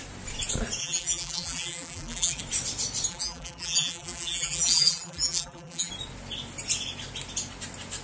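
Small cage birds, canaries and red siskin hybrids, giving short scattered chirps and calls. There is a single thump about half a second in, and a steady low hum throughout.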